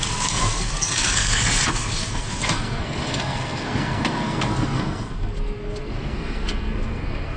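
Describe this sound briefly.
A John Deere loader tractor's engine running, heard from inside the cab as a steady low rumble with scattered knocks.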